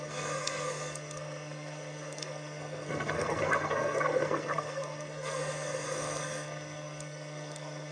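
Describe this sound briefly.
Scuba diver breathing through a regulator underwater.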